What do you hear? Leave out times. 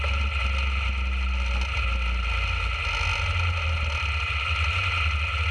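Junior dragster's engine running steadily while the car rolls at low speed, heard from a camera mounted on the car, with a heavy low rumble throughout.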